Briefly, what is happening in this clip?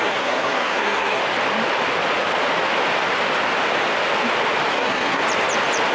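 Shallow river running over rocks and riffles, a steady rushing hiss. A small bird gives short high chirps in quick groups of three or four, several times.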